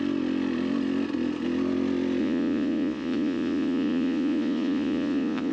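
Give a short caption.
Dirt bike engine running under load on a trail, mostly steady, with the throttle briefly rolled off a few times.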